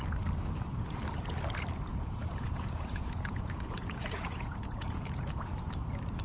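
Steady low rush of flowing creek water mixed with wind noise on the microphone, with scattered light clicks and taps in the second half.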